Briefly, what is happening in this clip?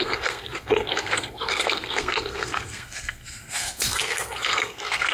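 Close-miked eating: biting into and chewing seafood thickly coated in creamy sauce, with wet mouth sounds and a dense run of small clicks.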